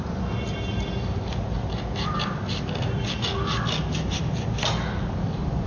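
Raw green mango being cut on the curved blade of a boti, a floor-mounted kitchen blade: a run of quick crisp cutting clicks in the middle, then one sharper click near the end as the mango gives.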